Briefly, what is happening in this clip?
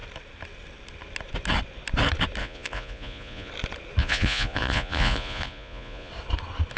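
Longboard wheels rolling over asphalt on a fast downhill run, with wind buffeting the microphone in uneven gusts.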